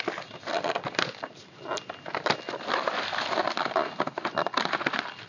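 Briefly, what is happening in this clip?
Plastic film wrapping on a packaged disposable instant grill crinkling and crackling as it is handled and turned over in the hands.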